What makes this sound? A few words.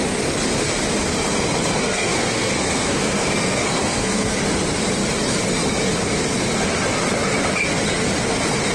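train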